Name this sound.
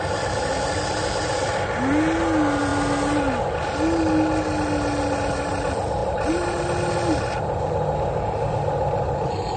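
RC excavator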